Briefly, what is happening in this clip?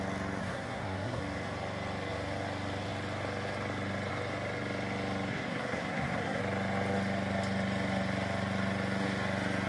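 Small gasoline engine of a remote-controlled walk-behind lawn mower running steadily while mowing grass.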